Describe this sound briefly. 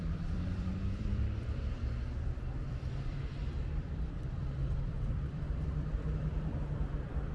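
Street traffic: a vehicle engine hums.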